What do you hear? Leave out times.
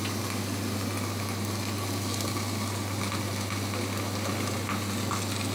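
Pork fat sizzling in a red-hot iron flambadou (fat-dripping cone), with scattered sharp crackles over a steady low hum.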